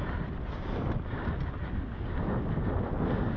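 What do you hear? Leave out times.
Wind buffeting a GoPro's microphone while a mountain bike rides fast over dirt singletrack, with tyre noise and the bike rattling over bumps.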